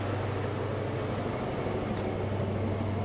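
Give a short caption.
A High Speed Train's Class 43 diesel power car runs by with a steady deep engine drone.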